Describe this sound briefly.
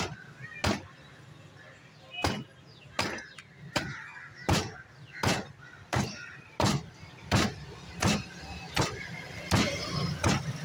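Heavy butcher's cleaver chopping into a buffalo head resting on a wooden stump block.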